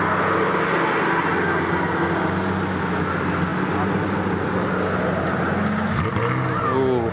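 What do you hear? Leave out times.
Lamborghini Aventador V12 engine running as the car pulls out and drives off at low speed, a steady low drone that weakens as it moves away.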